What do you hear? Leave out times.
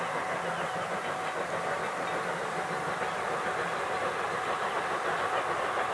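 Steam locomotive C57 180, a JNR Class C57, running with its train of coaches along the line, the sound growing steadily louder as it approaches.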